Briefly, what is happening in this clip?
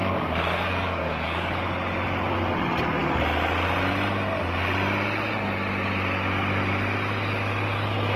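Mercedes-Benz Unimog engine running steadily under load while wading through deep swamp water, with the churning wash and splash of the wheels pushing through water.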